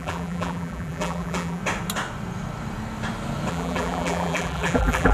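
Irregular clicks and scratchy crackles as a test lead is touched to solder points on an amplifier circuit board to trace the signal of a dead channel, over a steady low hum. A louder low thump comes about four and a half seconds in.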